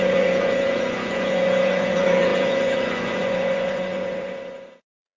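Steady electric motor hum with a slow rise and fall in loudness, cutting off suddenly about four and a half seconds in.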